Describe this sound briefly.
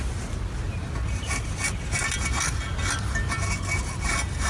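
A small metal spade scraping and cutting into dry dirt.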